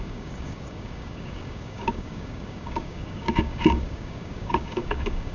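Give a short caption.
Close, sharp tapping in irregular quick runs from a small bird pecking at fat balls in a net feeder, with brief thin, high descending calls of small birds now and then.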